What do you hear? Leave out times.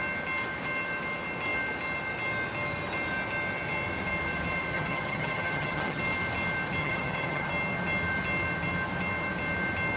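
Light-rail trains running past on street track.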